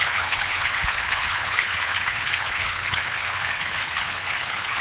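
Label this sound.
audience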